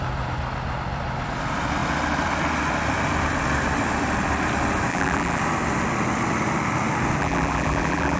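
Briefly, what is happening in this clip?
Farm tractor engine running steadily while the tractor works in deep mud.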